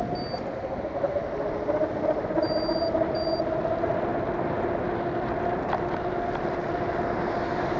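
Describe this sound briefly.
A car driving on a wet road.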